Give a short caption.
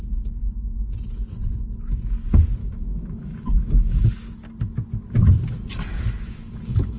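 Inside an electric car's cabin.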